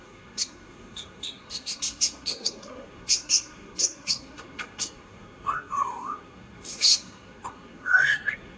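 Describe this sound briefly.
African grey parrot making a run of sharp, high-pitched clicks and chirps in quick clusters, with a few short whistles that slide up in pitch in between.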